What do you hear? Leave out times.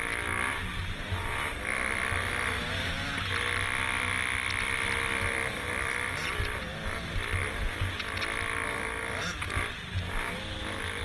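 Dirt bike engine running under load on a rough track, its pitch rising and falling again and again as the rider opens and closes the throttle.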